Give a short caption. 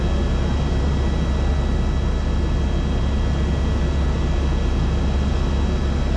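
Helicopter in flight: a loud, unbroken drone of engine and rotor, heaviest in the low end, with a faint steady high whine over it.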